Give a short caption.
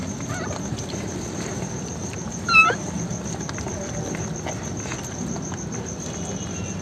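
Newborn Pomeranian puppies squeaking: short, high cries that drop quickly in pitch, scattered through.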